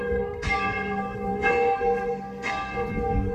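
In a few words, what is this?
church bell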